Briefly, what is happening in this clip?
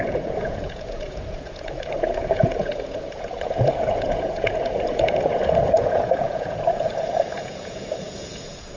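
Muffled rushing and gurgling of water heard underwater through a camera's waterproof housing while snorkeling in shallow water.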